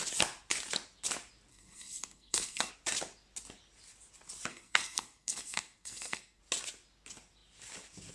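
A deck of large oracle cards shuffled by hand: soft, irregular swishes and slaps of cards sliding over one another, about two a second.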